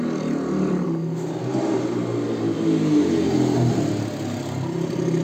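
Motorcycle engine running steadily as the bike comes slowly up the lane.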